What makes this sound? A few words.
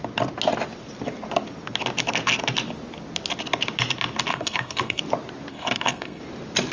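file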